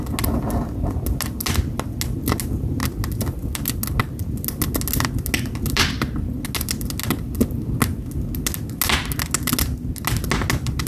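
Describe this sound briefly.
Campfire of split logs and green conifer boughs crackling.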